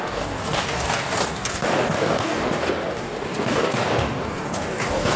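Scattered sharp bangs and pops at uneven intervals over a steady noisy background, with the loudest ones about two seconds in and just before four seconds.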